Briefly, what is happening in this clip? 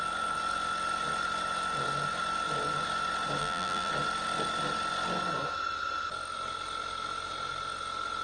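Milling machine spindle running with an end mill cutting metal.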